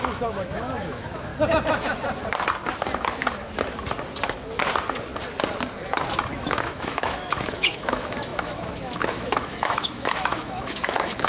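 Paddleball rally: repeated sharp knocks of solid paddles striking the ball and the ball hitting the wall, with players' footsteps, under voices talking in the background.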